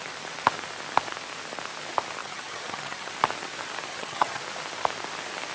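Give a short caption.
Chalk writing on a blackboard: a scattered series of sharp taps and clicks as an equation is written, over a steady hiss.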